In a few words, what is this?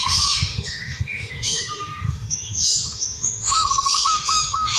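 zebra dove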